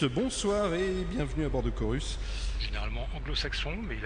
Radio Primitive - what the radio sounds like
Radio Primitive est une structure socio-culturelle à vocation radiophonique né en 1981 (auparavant, elle émettait illégalement sous le nom de "Radio Manivesle"). C’est une radio qui se fait l’écho quotidiennement de la vie sociale et culturelle locale (et régionale) dont elle relaie les informations.
Reims, France, 4 July 2017